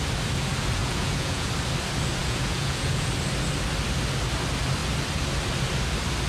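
Steady rushing noise, even from low to high, with a low hum beneath it, fading out near the end.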